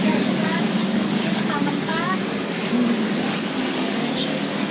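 Steady street traffic noise, motorbikes and cars running past, with a constant low engine hum and faint voices in snatches.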